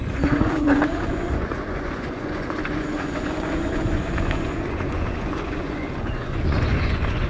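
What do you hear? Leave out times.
Riding a Dualtron Thunder electric scooter: wind buffeting the helmet-mounted microphone and tyre rumble over the path, with the motors' whine gliding up in pitch several times as it accelerates.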